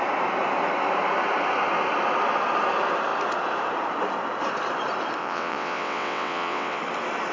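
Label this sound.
vehicle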